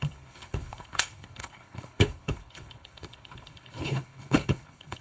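Lenovo Yoga 700 laptop's bottom cover being pressed back into place, snapping shut with a series of sharp clicks and knocks.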